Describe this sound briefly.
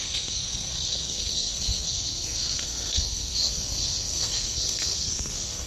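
Outdoor garden ambience of insects chirring steadily in a high, pulsing drone, with a low rumble beneath and a few short clicks and snaps scattered through.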